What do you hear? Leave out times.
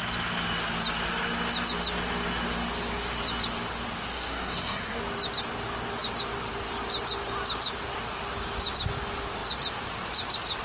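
Oriental greenfinch fledgling begging calls: short, high, falling notes given singly or in quick twos and threes, over and over. Light wind noise buffets the microphone.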